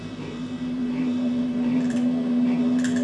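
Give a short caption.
Prepared hurdy-gurdy.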